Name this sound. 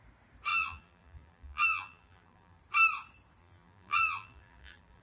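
gull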